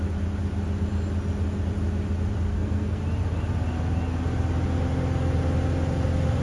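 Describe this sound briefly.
Car engine running at low speed with a heavy low rumble.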